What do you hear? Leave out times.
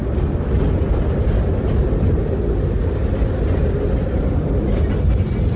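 Steady low rumble of a moving bus's engine and road noise inside the cabin.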